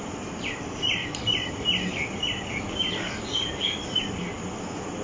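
A run of about ten short, high chirps, two or three a second, each dipping at its end, over a steady faint hiss.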